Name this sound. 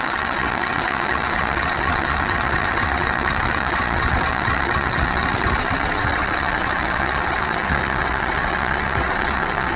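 truck engine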